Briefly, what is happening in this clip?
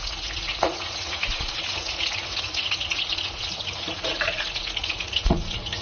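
Turmeric-coated potato chunks sizzling and crackling as they fry in hot oil in a kadai, with a few sharp knocks of the metal spatula against the pan.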